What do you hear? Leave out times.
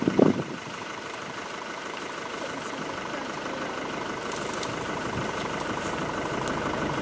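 Open safari game-viewing vehicle's engine idling steadily.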